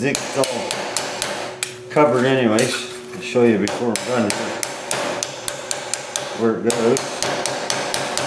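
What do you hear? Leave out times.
Pick-ended auto-body hammer striking a steel strip laid over a round steel bar, bending it into a curve.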